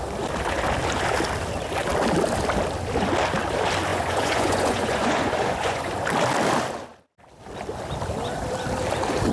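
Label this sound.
waves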